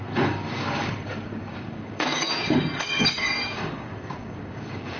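Two sharp metal clanks, the second about a second after the first, each leaving a bright ringing that dies away within a second: metal kitchenware knocked against a stainless-steel counter. A soft rustle comes just before, near the start.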